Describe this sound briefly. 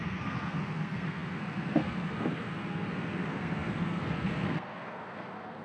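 NASA T-38 Talon jet trainer's engines running as it rolls along the runway and taxis, a steady jet rush.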